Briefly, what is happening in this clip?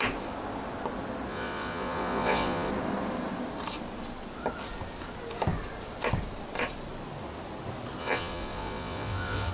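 A knife chopping garlic cloves on a wooden cutting board.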